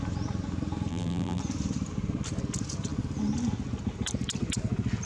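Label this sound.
vehicle engine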